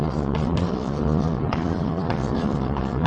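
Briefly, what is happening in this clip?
Chalk writing on a blackboard: a faint, steady scratching broken by several sharp taps as the chalk strikes the board.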